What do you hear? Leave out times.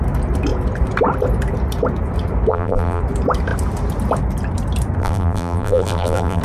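Coolant being poured from a jug into a spill-free funnel on the radiator filler neck, glugging and plopping.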